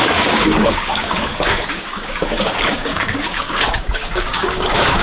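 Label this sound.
water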